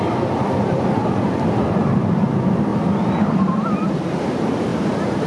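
Steady wash of ocean surf breaking on the beach.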